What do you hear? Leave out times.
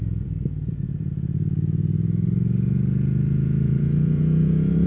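2020 Triumph Speed Twin's 1200 cc parallel-twin engine, heard from the rider's seat.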